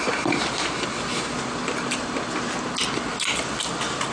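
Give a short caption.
A person chewing stir-fried pork close to the microphone.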